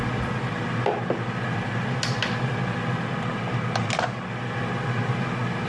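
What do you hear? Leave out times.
Glass bowls clinking and knocking as they are set down on a kitchen counter and scale: about six light knocks.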